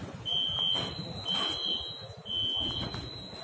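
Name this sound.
door beeper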